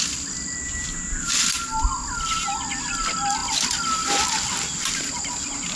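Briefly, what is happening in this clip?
A rake scraping and knocking through dry grass and piled debris in scattered strokes.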